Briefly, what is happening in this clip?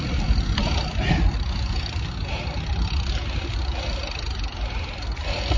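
Cervelo Aspero gravel bike on 650b wheels with 47c tyres rolling along a dirt trail: tyre noise and a steady low rumble, with a few sharp clicks and rattles from the bike. The noise eases off gradually as the bike slows.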